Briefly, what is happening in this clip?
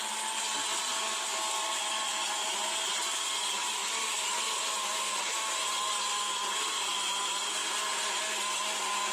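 ORPAT mixer grinder's motor grinding powder and water into a wet paste in its stainless-steel jar.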